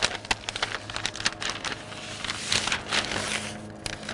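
Pink butcher paper crinkling and rustling in quick irregular crackles as it is folded around a smoked brisket, wrapping it partway through the smoke.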